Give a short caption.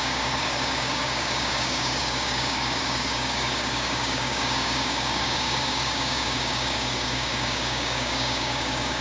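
Band sawmill running steadily while a teak log on its carriage is sawn, the machine's noise even with a constant hum.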